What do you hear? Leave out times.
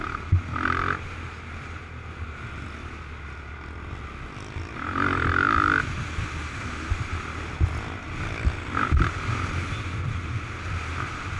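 Sport quad's engine revving up and down under riding load, heard through wind noise on a helmet-mounted camera, with frequent short low thumps.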